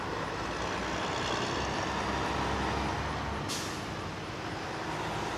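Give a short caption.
Diesel engines of big-rig semi-tractors running as the trucks pull slowly past.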